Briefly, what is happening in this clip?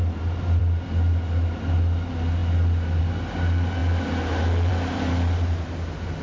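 Heavy machinery running in an underground oil shale mine: a loud, steady low drone with an uneven, pulsing level and faint high whining tones above it.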